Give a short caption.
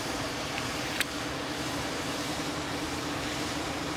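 Quadcopter drone's propellers humming steadily overhead, a held low tone over a steady rushing noise.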